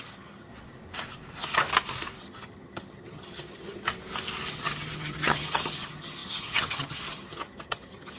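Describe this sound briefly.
Paper pages of a small sketchbook being turned and handled by hand: irregular rustles and flicks of paper.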